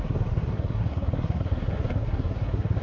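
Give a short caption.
An engine running steadily, its rapid firing pulses even throughout.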